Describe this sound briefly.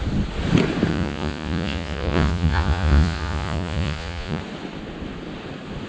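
Wind rushing over a GoPro's microphone during a downhill ski run, with the hiss and scrape of skis on snow.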